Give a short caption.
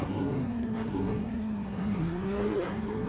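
Car engine revving up and down, its pitch rising and falling in several slow swells.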